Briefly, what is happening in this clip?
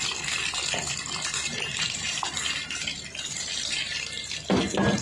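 Tamarind water poured from a glass bowl into a pot of heating vegetable broth, with a steady watery hiss.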